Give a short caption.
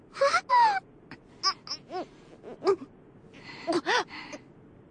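A girl's voice making short muffled gasps and moans while being kissed against her will.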